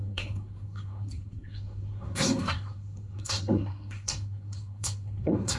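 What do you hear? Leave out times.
Close-up wet eating sounds: irregular lip smacks, sucking and chewing as people eat fish in pepper soup with their fingers. A steady low hum runs underneath.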